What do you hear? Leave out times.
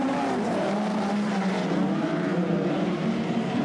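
Several speedcars (midget race cars) running at racing speed together, their engines overlapping, with pitch rising and falling continually as the cars accelerate and back off.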